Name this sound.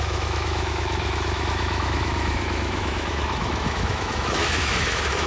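motorcycle engine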